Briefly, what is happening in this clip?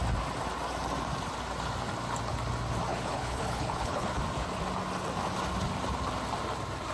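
Heavy truck diesel engine idling with a low, steady hum under an even hiss.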